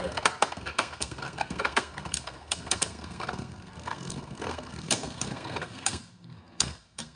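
Two Beyblade Burst tops, Right Artemis and Dusk Balkesh, spinning on a plastic stadium floor. There is a steady whirr and a rapid, irregular run of sharp clicks as they strike each other and the stadium. The sound grows quieter and the clicks sparser towards the end as the tops lose speed.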